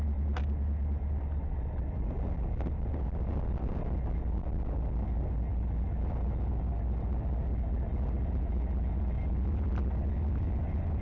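CSX diesel freight locomotives approaching: a loud, steady low rumble of engines and rolling wheels, with a few sharp clicks.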